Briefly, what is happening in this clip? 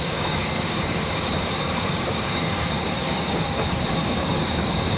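Sawmill band saw running and cutting through a log as workers push it along the table into the blade: a steady mechanical whir with a strong hiss that swells and eases a little as the cut goes on.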